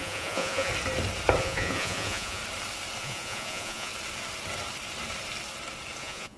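Onions and ginger-garlic paste sizzling in hot oil in a metal pot while being stirred with a wooden spoon, with one sharp knock about one and a half seconds in. The sizzle drops away abruptly near the end.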